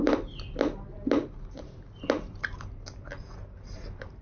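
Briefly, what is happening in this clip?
Close-up chewing of a mouthful of rice and egg paneer curry, with wet mouth clicks and smacks.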